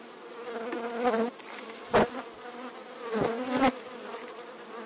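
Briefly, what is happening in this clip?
Honeybees buzzing around an opened hive, the hum wavering up and down in pitch as bees fly close. Several sharp knocks and scrapes of a metal hive tool prying the wooden frames loose cut through it.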